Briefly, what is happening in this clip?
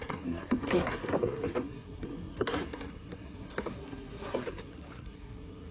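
Household objects being handled, moved and set down.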